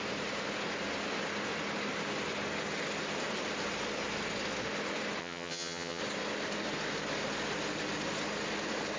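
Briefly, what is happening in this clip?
Diesel tractor engines of New Holland tractors working hard as they push and pack a corn silage pile.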